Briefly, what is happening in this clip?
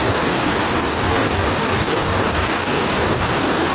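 Fountain jets splashing down into a pond: a steady, even rush of falling water.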